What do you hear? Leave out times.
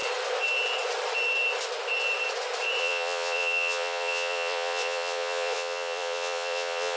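Stick (SMAW) arc welding on the root of a 10-inch steel pipe elbow-to-flange joint: the arc crackles and sizzles steadily.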